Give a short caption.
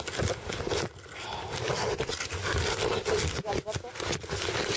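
Irregular rustling, scraping and knocking of a camcorder being handled with its lens covered, mixed with muffled, indistinct voices.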